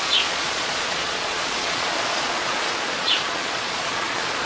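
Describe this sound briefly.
Breeze rustling through native bush foliage, a steady rushing noise. Birds call over it.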